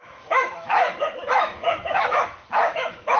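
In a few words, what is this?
dog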